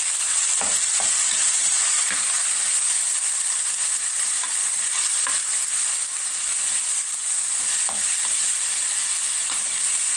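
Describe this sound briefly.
Minced meat (keema) frying over a high flame in oil with fried onions and ginger-garlic paste, sizzling steadily while it is stirred. Short clicks of the spoon against the pan come now and then.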